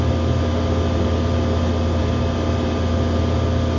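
Steady low hum with a faint even hiss over it: room tone, with no other event.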